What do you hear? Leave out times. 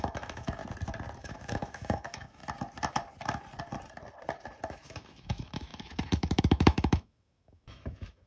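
Close ASMR handling sounds with dense crinkling, crackling and tapping. First a plastic bottle is squeezed and handled.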